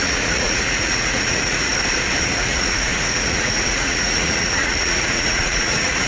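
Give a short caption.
Steady rushing noise with a constant high-pitched whine over it.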